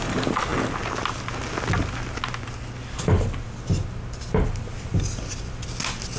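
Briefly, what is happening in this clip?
Soft dyed chalk blocks dusted with glitter being squeezed and crumbled into powder by bare hands: an irregular run of crisp crunches and crackles, with sharper snaps now and then as pieces break off.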